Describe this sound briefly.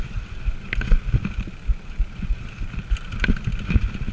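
Mountain bike riding fast down a bumpy dirt singletrack, picked up by a camera mounted on the rider: a constant low rumble of tyres on the trail, with frequent rattles and knocks from the bike over bumps and roots.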